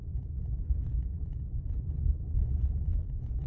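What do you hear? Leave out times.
Car driving on a sand-dusted desert road: a steady low rumble of engine and tyres.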